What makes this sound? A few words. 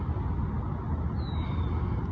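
ambient noise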